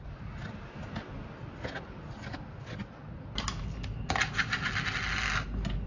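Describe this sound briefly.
Kitchen handling sounds.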